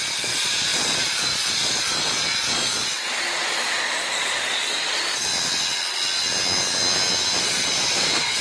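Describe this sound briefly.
Angle grinder with an abrasive disc grinding the face of a steel bar, a steady high whine over a continuous grinding rasp.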